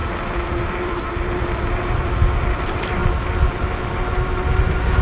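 Wind buffeting the microphone of a moving electric bike, an uneven low rumble, with a steady whine from the e-bike's motor underneath.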